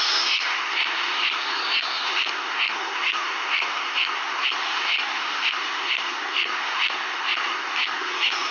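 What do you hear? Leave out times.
Larva of a wood-boring beetle, presumably the white-spotted sawyer (Monochamus scutellatus), chewing inside a black spruce trunk.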